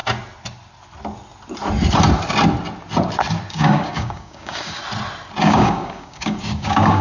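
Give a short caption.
Knocks, scrapes and rubbing as a classic Mini's hydrolastic suspension bag is pried and twisted out of its mounting with a long metal tool, rubber and metal working against the car's body.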